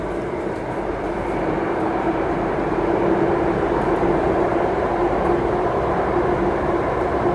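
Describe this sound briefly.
Singapore MRT Circle Line train running, heard from inside the carriage.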